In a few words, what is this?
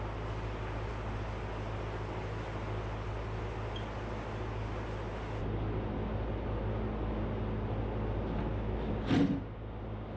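power drill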